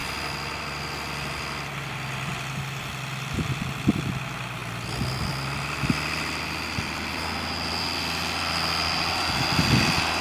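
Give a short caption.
Case International 956XL tractor's six-cylinder diesel engine working a reversible plough, with a high turbo whistle that comes and goes.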